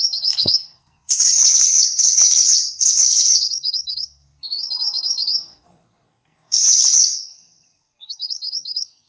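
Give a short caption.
Minivet (burung mantenan or sepah, genus Pericrocotus) calling noisily.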